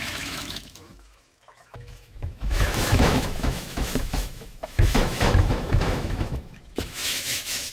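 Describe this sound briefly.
Dry white granules pouring into a plastic tub and being raked and crumbled by a gloved hand, a rushing, rustling sound that comes in several separate stretches with short silences between them.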